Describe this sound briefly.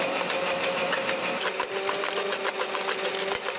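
1/16-scale RC model jaw crusher (Supershark KBM 11065) running.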